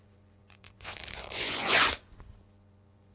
Tearing Corduroy Shirt
My favourite purple cord shirt wore out so I wanted to give it a proper send off! Long and short rips, various sounds until it became unrecognisable
short, clothes, ripping, cloth, fabric